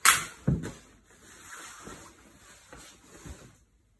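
Padded fabric apron cover on a pram seat unit being folded and fitted by hand: two sharp knocks less than a second in, the first the loudest, then quieter rustling that dies away near the end.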